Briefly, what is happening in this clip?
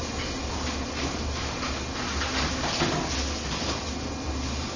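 A chalkboard eraser wiping across a blackboard in repeated strokes, over a steady low hum.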